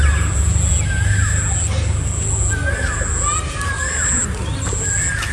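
A bird calling over and over, a short call that falls in pitch about once a second, against a high thin whine that starts and stops every half second or so. A single sharp click near the end.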